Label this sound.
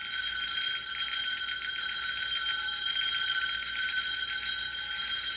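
sleigh bells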